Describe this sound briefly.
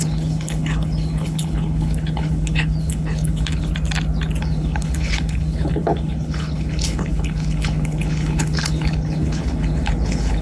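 A cat crunching dry kibble and chewing wet cat food close to the microphone: a fast, uneven run of small crisp crunches.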